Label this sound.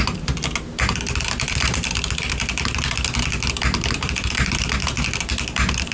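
mechanical keyboard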